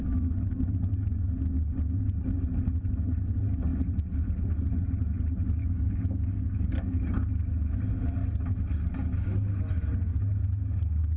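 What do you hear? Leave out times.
Lycoming piston engine of a single-engine aerobatic plane running steadily at low power as the plane taxis, a heavy low rumble heard from a wing-mounted camera.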